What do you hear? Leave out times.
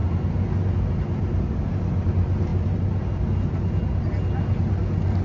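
Inside the cab of a Volvo multi-axle bus: the engine and road noise drone steadily at speed.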